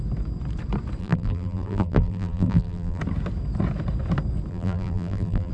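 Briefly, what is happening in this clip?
Irregular knocks and clatter over a steady low rumble.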